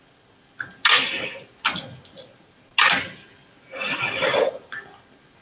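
Three sharp computer mouse clicks about a second apart, followed near the end by a short, softer rustling noise.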